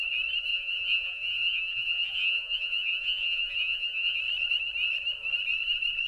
Sound effects > Animals
Jungle Frogs 01
Frogs in a jungle
jungle, croaking